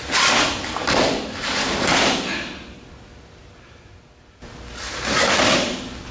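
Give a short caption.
Karate gi snapping and swishing with the sharp strikes and blocks of a kata, in five short bursts.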